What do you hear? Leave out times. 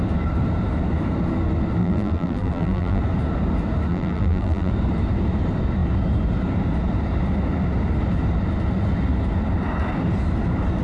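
Running noise of a renewed JR West 221 series electric train heard from inside the car: a steady rumble of wheels on rail.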